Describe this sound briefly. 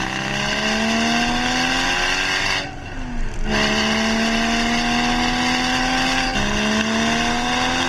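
Porsche Cayman GTS exhaust under hard acceleration, the engine note climbing through each gear and dropping sharply at every upshift, about eight shifts in all.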